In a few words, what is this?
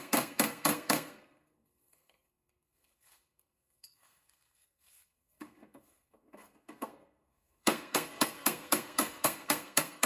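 hammer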